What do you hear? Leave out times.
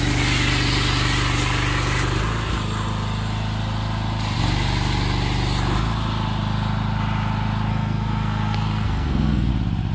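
Pressure washer engine running steadily while a foam cannon sprays foam with a hiss. The spray stops and starts several times as the trigger is let go and squeezed again, and the engine note shifts with each change.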